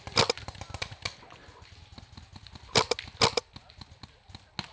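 Paintball markers firing: a string of sharp pops. The loudest come in two pairs about half a second apart, one at the start and one about two and a half seconds in, with fainter shots between them and near the end.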